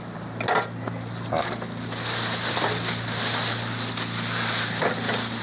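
A knife knocking sharply once on a wooden cutting board, then a thin plastic bag crinkling and rustling for several seconds as it is handled, with a couple of small knocks, under a steady low hum.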